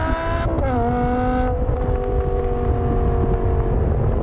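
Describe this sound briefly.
BMW M5 E60's V10 engine, heard at its quad exhaust, under hard acceleration. The revs climb steeply and drop sharply at each of about four upshifts.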